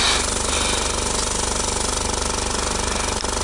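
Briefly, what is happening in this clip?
Small electric vacuum pump motor humming steadily as it draws vacuum on a jar for impregnating wood.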